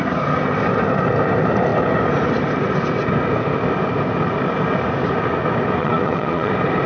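Steady whirring hum of a Traeger Ranger pellet grill's fan running with the lid open, with a few faint steady whining tones over an even rush of air.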